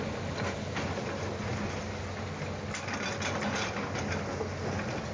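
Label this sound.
truck engine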